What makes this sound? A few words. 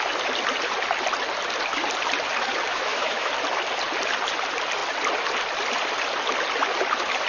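river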